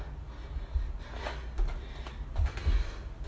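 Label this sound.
footsteps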